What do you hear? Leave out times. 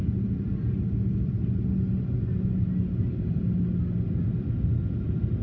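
Steady low rumble of engine and airflow noise inside the cabin of a Boeing 737-800 with CFM56-7B engines, with a steady hum over it.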